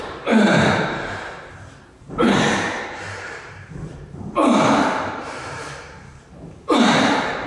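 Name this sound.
breathing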